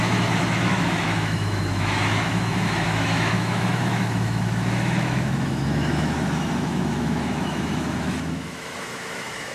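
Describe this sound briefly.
Four-wheel-drive engines running at low revs, crawling over a rutted dirt track.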